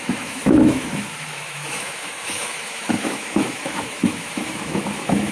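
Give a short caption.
Handfuls of chopped greens scooped from a plastic basin and dropped into a cooking pot: irregular rustles and soft knocks.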